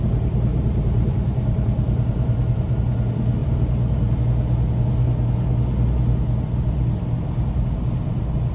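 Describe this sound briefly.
Semi-truck's diesel engine and road noise droning steadily inside the cab while driving on the highway.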